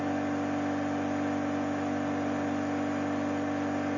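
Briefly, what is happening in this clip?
A steady mechanical hum holds one constant pitch throughout, like an engine or motor running nearby.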